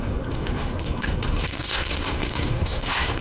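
Foil trading-card pack being torn open and crinkled by hand: quiet for about a second and a half, then irregular crackling and ripping of the foil wrapper, with the loudest rip near the end.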